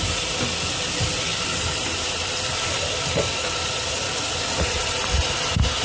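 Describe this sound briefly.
Tap water running steadily into a bathroom sink, filling the basin.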